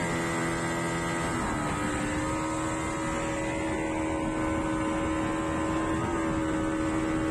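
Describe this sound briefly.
Yamaha Enduro 40 hp two-stroke outboard motor running steadily at high speed, driving the boat along.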